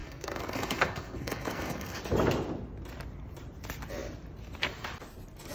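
Cast-iron hand printing press being opened after an impression: a few scattered knocks and clunks of its wooden and iron frame and bed being handled, with the loudest thump about two and a half seconds in.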